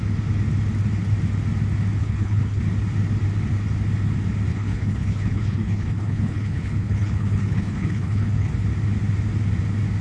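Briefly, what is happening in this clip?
Steady cabin drone of a Fokker 50's twin turboprop engines and six-bladed propellers in flight on approach, heard inside the passenger cabin: an even, loud hum with a strong low tone that holds without a change.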